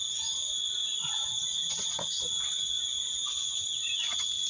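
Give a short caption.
Steady high-pitched insect drone, with a few sharp knocks of stone and a mason's trowel as rocks are set into a mortared rubble stone foundation wall.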